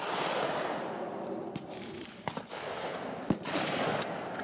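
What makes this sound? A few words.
gunshot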